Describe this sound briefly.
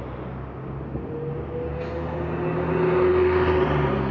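Road traffic heard from a moving bicycle: the steady engine rumble of a city bus pulling away ahead.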